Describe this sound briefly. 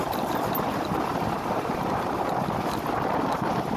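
Steady rushing, fluttering wind noise on the microphone mixed with the running engine and tyre noise of a first-generation Yamaha NMAX scooter being ridden along a road.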